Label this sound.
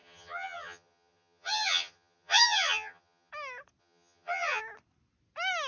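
kitten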